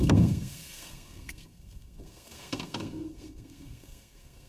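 A heavy boat battery being set down and handled in a boat: a low thud and rumble at the start, then a few light knocks and clicks as it is shifted into place.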